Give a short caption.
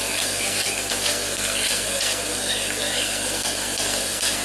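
Y-shaped vegetable peeler scraping the skin off a potato in short, irregular strokes, with small clicks, over a steady low hum.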